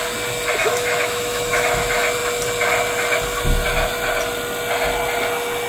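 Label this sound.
electric motor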